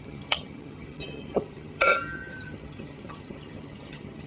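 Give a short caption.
Galley items being handled.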